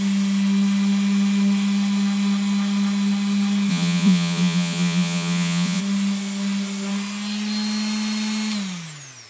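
Electric detail sander running with a steady hum and the hiss of 200-grit paper rubbing the canvas. About eight and a half seconds in it is switched off and its pitch falls as the motor winds down to a stop.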